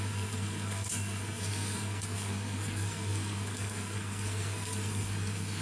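Metal tongs tossing and mixing pancit noodles (rice vermicelli and canton egg noodles) in a wide non-stick pan: soft, wet squishing, with a sharp click about a second in and another near the end, over a steady low hum.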